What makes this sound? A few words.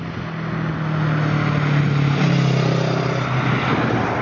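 motorcycle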